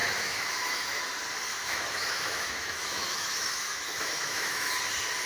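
Several electric RC stadium trucks racing on a dirt track: a steady mix of high-pitched motor and gear whine rising and falling as they accelerate and brake, over a constant hiss of tyres and drivetrains.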